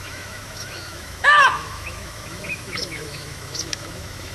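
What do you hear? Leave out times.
Birds chirping and twittering in scattered short calls.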